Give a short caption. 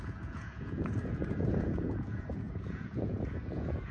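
Wind buffeting the microphone in irregular low gusts, with faint voices in the background.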